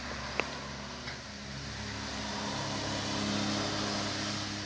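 A vehicle's low motor hum with a few steady pitched tones swells to its loudest about three and a half seconds in, then eases off. A single sharp click comes just over half a second in.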